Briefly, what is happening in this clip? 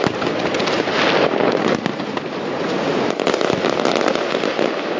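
Aerial fireworks display: a dense, continuous barrage of pops and crackles from rising comets and bursting shells.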